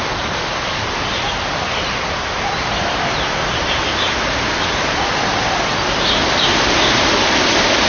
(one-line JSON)
{"title": "Jinhu Township, Kinmen County - Birds singing", "date": "2014-11-03 07:10:00", "description": "Stream flow sound, Birds singing, wind\nZoom H2n MS+XY", "latitude": "24.46", "longitude": "118.30", "altitude": "7", "timezone": "Asia/Taipei"}